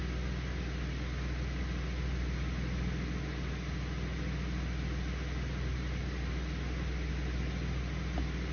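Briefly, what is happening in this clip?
Steady low mechanical hum with a hiss over it, unchanging throughout.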